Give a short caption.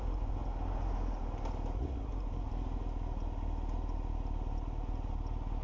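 Honda CBR929RR sport bike on the move, its inline-four engine running steadily under a dense low rumble.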